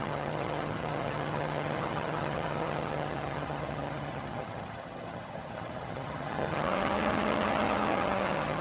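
M38A1 Jeep's F-head four-cylinder engine running at a fast idle that slowly sags, then is revved up sharply about six seconds in, held, and eased back down near the end. It is running for the first time after long storage, off a temporary fuel feed, with a carburetor that the owner says needs cleaning.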